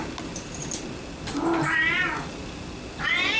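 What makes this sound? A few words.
cat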